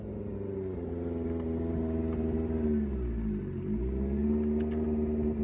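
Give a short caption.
Honda CB550's air-cooled inline-four through a Moto GP Werks exhaust, ridden up through the gears.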